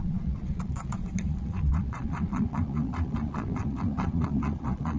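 Holland lop rabbit chewing carrot tops: faint, quick, even clicks of chewing, about five a second, starting about half a second in.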